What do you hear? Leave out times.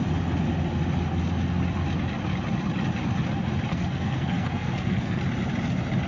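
Kubota combine harvester's diesel engine running steadily while harvesting rice.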